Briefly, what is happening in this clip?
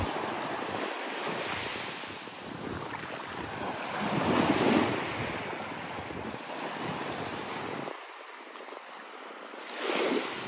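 Small waves breaking and washing up the sand.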